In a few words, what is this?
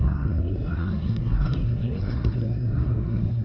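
crow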